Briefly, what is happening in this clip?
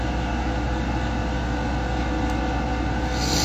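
Steady low room hum and hiss.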